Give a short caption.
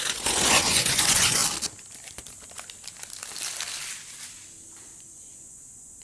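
Paper bag of McDonald's Shake Shake Fries crinkling and tearing as it is handled and opened.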